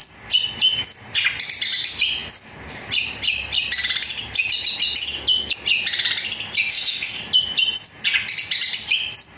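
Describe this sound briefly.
Caged long-tailed shrike (cendet) singing a long, loud run of rapid chirps and chatter, mimicking Eurasian tree sparrow (burung gereja) calls in the continuous 'fighting' style.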